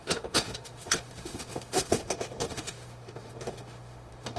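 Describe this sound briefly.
Clicks, scrapes and light metallic taps of a pressed-steel Mini Tonka stake truck being taken apart by hand with pliers, coming in irregular clusters over a steady low hum.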